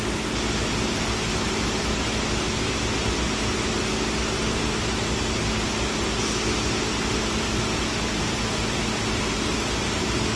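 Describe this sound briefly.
Steady machinery noise with a constant low hum, unchanging throughout.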